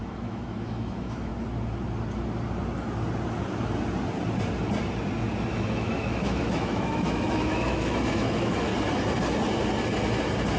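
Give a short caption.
Hankyu 1000 series electric train pulling out of the station and accelerating past. The traction motors whine, rising in pitch, over rhythmic wheel clacks on the rail joints.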